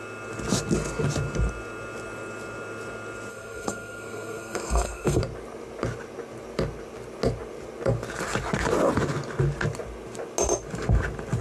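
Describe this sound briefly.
Leather-working hand tools and leather handled on a workbench: irregular clicks, taps and short scrapes, with a few sharper knocks.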